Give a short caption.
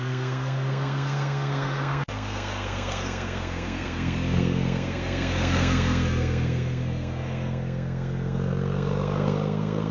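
Motorcycles riding one after another through a hairpin bend, their engines rising and falling in pitch as they accelerate and pass close by. The sound changes abruptly several times where short clips are cut together.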